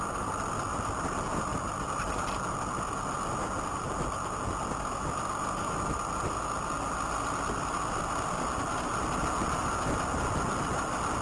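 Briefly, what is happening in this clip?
Motorcycle riding at speed: its engine running under steady, heavy wind rush on the microphone.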